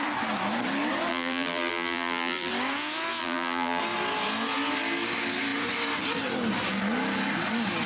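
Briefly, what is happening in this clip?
LS V8-swapped Nissan 240SX (S13) drift car driven hard, the engine note rising and falling over and over as the revs are worked through the drift, over the noise of tyres squealing and sliding.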